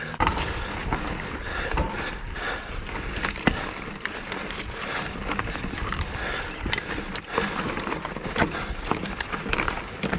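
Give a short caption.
Mountain bike ridden over a rocky trail: tyres rolling and crunching over rock, with frequent sharp clicks and knocks from the bike.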